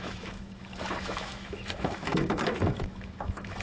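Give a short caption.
A hooked smallmouth bass splashing at the water's surface as it is played in on a spinning rod.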